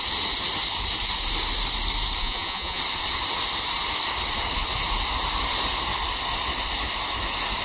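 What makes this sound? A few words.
smoke grenade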